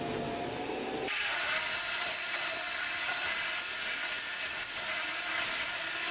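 Kärcher K3 Follow Me electric pressure washer running, its motor and pump giving a steady whine under the hiss of the rotating-nozzle lance's water jet striking a bicycle. About a second in, the sound shifts to a higher, harsher hiss and stays steady until it stops near the end.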